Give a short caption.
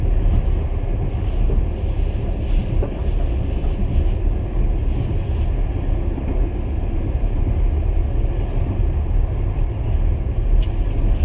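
Passenger train running along the line, heard from inside the carriage: a steady low rumble from the wheels and carriage.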